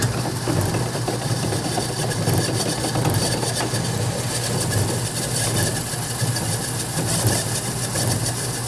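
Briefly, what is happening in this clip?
Power drill running steadily, boring a half-inch hole through stacked curly maple handle blocks.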